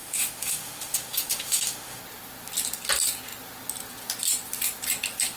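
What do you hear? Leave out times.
Scattered small clicks, taps and light rattles of a hex driver turning screws and of the camera gimbal's metal and carbon-fibre parts being handled, irregular.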